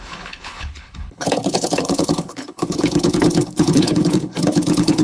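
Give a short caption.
Irregular clunks and knocks of a trolley jack being moved under the car's rear subframe.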